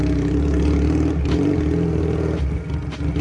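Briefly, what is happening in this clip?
Benelli Patagonian Eagle 250's V-twin engine running through an aftermarket exhaust as the bike is ridden slowly in circles, with a few brief dips in the sound as the throttle eases.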